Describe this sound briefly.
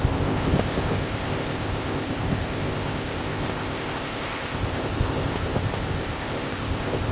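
Surf washing in and foaming over a rocky shore, a steady rush of water, with wind rumbling on the microphone.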